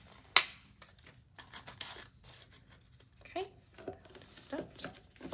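Paper cash envelopes rustling and sliding as they are handled and filed into a cardboard box, with one sharp tap about half a second in. A few brief, faint vocal sounds come near the end.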